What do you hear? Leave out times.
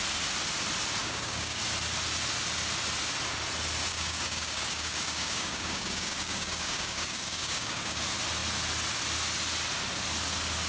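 Spray gun hissing steadily as it lays on glassflake-reinforced epoxy tank lining.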